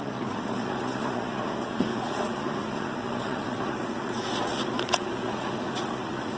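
Steady low mechanical hum, like a household appliance or fan running, with two small clicks about two and five seconds in as coins are set into a foil boat.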